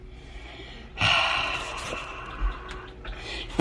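A woman's long breathy sigh, starting suddenly about a second in and fading away over about two seconds.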